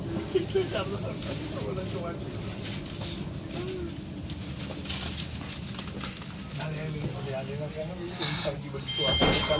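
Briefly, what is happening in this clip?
Carriage interior of a GWR Class 387/1 electric train at the platform: a steady low running rumble under the background chatter of passengers.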